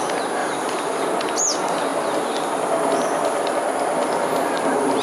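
A steady low background rumble with a steady high hiss over it, and a few short, high bird chirps: a sharp downward whistle just under one and a half seconds in, and another call near the end.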